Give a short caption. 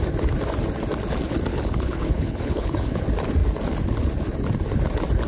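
Wind buffeting the microphone of a moving bicycle, a loud steady low rumble, with tyre noise from rolling along a concrete bike path.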